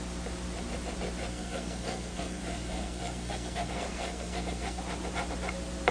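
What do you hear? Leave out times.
Soft pastel stick scratching and rubbing across pastel paper in short strokes, over a steady low hum.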